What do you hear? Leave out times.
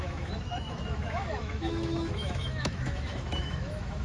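Busy outdoor market din: a steady low rumble under background voices, with a few sharp knocks of a heavy knife chopping fish on a wooden block.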